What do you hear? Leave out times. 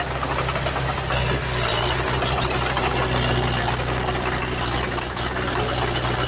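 Komatsu bulldozer's diesel engine running steadily under working load, with frequent metallic clanks and rattles over the engine drone.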